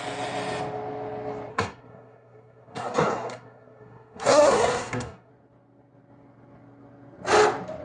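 1968 Mustang convertible top's hydraulic pump motor running steadily, stopping with a click about one and a half seconds in. Then the folding top's frame and vinyl creak and rustle in three short bursts as the top comes forward onto the windshield: squeaks the owner puts down to the new top's mechanism opening for the first time.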